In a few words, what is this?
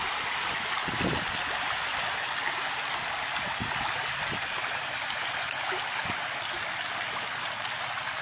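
running water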